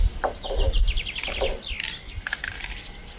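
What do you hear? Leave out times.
Small birds chirping.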